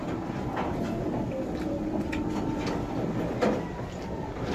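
A person eating: chewing, with scattered light clicks and knocks over a steady background noise, the sharpest knock about three and a half seconds in.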